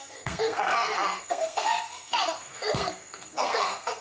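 A baby laughing in repeated bursts, with two sharp thumps about two and a half seconds apart.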